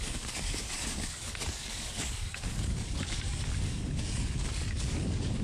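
Orbea Rise e-mountain bike riding over rough trail: tyres crunching over stones with frequent quick knocks and rattles from the bike. A low rumble grows about two and a half seconds in.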